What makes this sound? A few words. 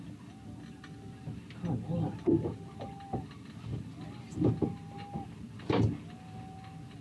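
fishing reel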